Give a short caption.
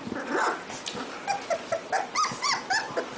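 A litter of two-and-a-half-week-old bird-dog puppies whimpering and squeaking.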